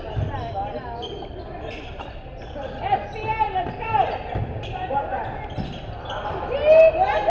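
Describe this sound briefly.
Basketball game in a gym: a ball bouncing on the hardwood court amid players' and spectators' voices calling out, echoing in the large hall.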